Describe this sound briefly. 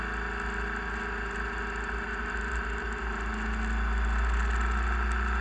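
A vehicle driving on a gravel road: steady engine drone and tyre rumble, with a few humming tones that shift slightly in pitch.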